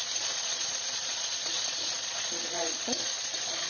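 Chopped ginger frying in hot coconut oil in a wok, a steady sizzling hiss as it is stirred with a steel spoon.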